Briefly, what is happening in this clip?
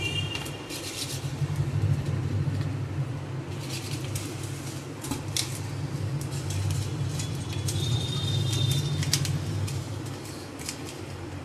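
A hand rubbing turmeric and salt into raw hilsa fish pieces on a steel plate: soft wet handling noises with scattered light clicks, over a steady low hum.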